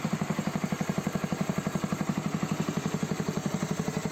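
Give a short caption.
Small single-cylinder four-stroke petrol engine (Honda GX-type clone with a recoil starter), freshly started, running steadily with a rapid, even put-put. It runs smoothly, 'whispers'.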